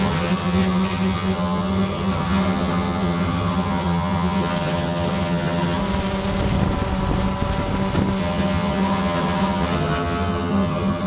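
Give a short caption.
Quadcopter drone's electric motors and propellers whining steadily, heard from the camera mounted beneath it, with a low rumble underneath and a thin high tone above.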